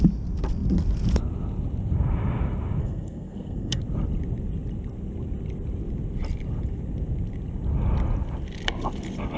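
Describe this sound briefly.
Wind rumbling on the microphone, with scattered knocks and scrapes of fishing tackle being handled.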